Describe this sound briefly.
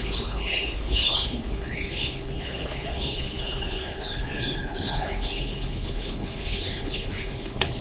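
A myna calling.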